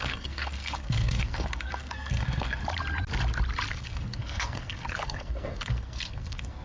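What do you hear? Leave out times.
Water sloshing and splashing in a stainless steel bowl as hands rub and swish vegetables to wash them. Irregular splashes throughout.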